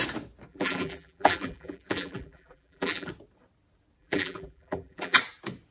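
Handling noise from hands working on parts and wiring: a run of short scrapes and clicks, with about a second's pause about three seconds in.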